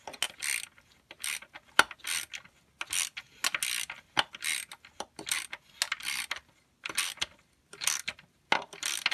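Hand ratchet clicking in short strokes, roughly once a second, as it turns a 3/8-inch drive extension that threads a steel thread-repair sleeve into the drain hole drilled in a Ford PTU housing.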